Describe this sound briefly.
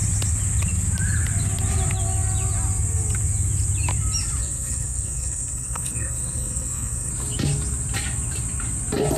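Rural outdoor ambience: a steady high-pitched insect drone, with a bird chirping in short repeated notes and a few sharp knocks.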